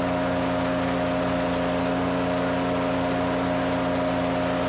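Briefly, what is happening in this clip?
Garden wood chipper running steadily, a constant mechanical hum that holds the same pitch throughout with no change in load.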